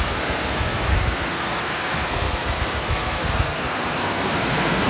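Rocky mountain brook running over stones and small cascades: a steady rush of water, growing a little louder near the end.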